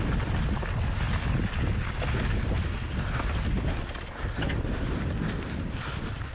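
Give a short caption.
Wind rumbling on the microphone of a mountain bike riding down a dirt trail, with tyre noise and brief knocks and rattles from the bike.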